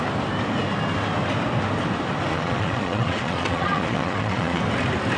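Steady outdoor rumble and hiss with faint distant voices; a voice starts right at the end.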